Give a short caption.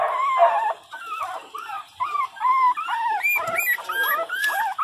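Pinscher puppy whining and crying over and over in short high-pitched cries that rise and fall in pitch.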